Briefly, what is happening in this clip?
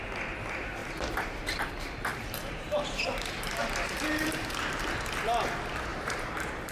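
Celluloid table tennis ball clicking off rackets and the table in quick rallies, with sharp ticks scattered all through.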